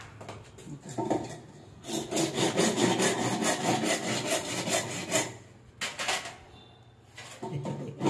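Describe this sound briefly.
Hand saw cutting in quick back-and-forth strokes.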